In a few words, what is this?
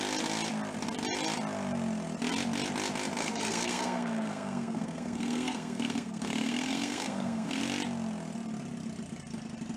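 motorcycle engine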